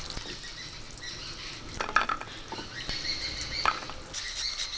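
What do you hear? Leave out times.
Chicken curry bubbling as it simmers in an earthenware pot, a steady wet bubbling.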